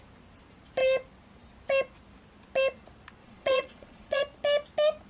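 Self-timer countdown beeps for a photo: five short high beeps about a second apart, then three quicker, slightly higher beeps near the end as the timer runs out.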